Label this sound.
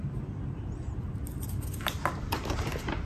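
pens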